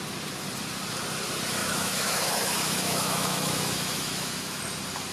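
A motor vehicle passing by: engine hum and road noise swell to a peak about two and a half seconds in and then fade away.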